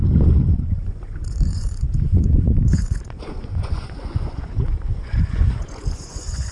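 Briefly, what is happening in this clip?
Wind buffeting the microphone in gusts, with spells of high mechanical whirring from the fishing reel as a hooked Chinook salmon is played on the rod.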